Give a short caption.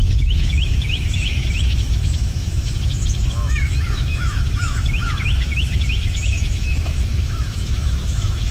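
Wild birds calling across open lakeshore: many short high chirps, trills and whistles scattered throughout.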